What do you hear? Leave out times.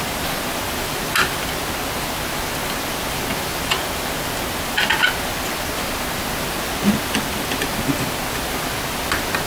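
Screwdriver tightening small screws into a sewing-machine foot controller: scattered faint metal clicks and taps, some in quick pairs or triplets, at irregular intervals.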